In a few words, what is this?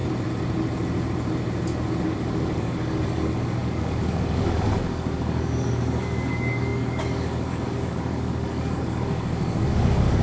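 bus engine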